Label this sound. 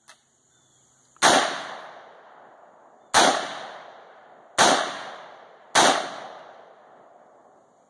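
rifle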